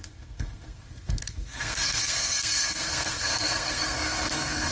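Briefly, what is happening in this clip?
Fir twigs crackling in a fireplace fire.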